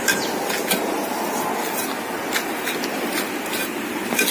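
Mason's trowel scraping and tapping on a cement water tank as mortar is spread to patch a crack: about four short, sharp clicks over a faint background hiss.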